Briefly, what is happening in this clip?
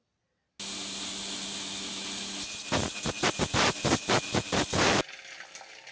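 Electric kitchen mixer grinder grinding grated coconut and green chillies with water into a paste.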